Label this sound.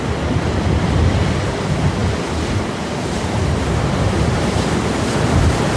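sea waves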